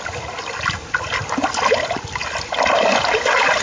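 Shallow muddy water splashing and sloshing as hands grope through it, in irregular bursts that grow louder about three seconds in.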